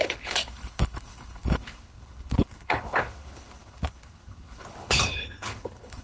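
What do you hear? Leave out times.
Chopped onion going into hot oil in a wok and sizzling.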